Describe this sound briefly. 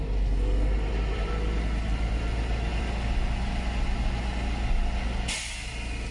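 Steady low road and engine rumble inside a car's cabin while driving in traffic.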